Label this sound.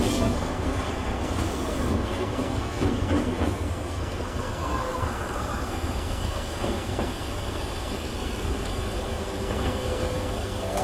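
train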